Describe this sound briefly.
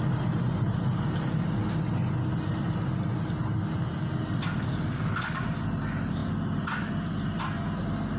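Tyne and Wear Metro train running underground, heard from inside the carriage: a steady low rumble of wheels and running gear.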